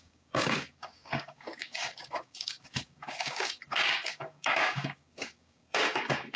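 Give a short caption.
Hockey card packaging being opened and handled: irregular tearing and crinkling of wrappers and box cardboard, with foil card packs rustling as they are tipped out.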